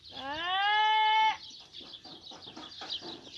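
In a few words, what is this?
bleat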